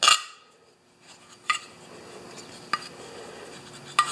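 Lawnmower's plastic air filter cover and filter being handled, giving short sharp clicks: the loudest about a quarter second in, then three lighter ones roughly a second apart.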